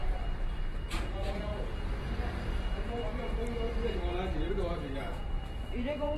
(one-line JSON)
{"title": "中山區新喜里, Taipei City - In the Street", "date": "2014-02-15 17:35:00", "description": "walking In the Street, Traffic Sound, Binaural recordings, Zoom H4n+ Soundman OKM II", "latitude": "25.07", "longitude": "121.53", "timezone": "Asia/Taipei"}